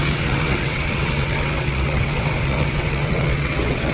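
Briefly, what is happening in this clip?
Steady mechanical hum with an even hiss over it, holding at one level throughout.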